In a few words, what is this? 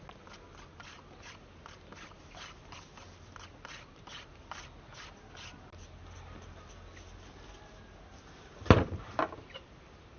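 knife scraping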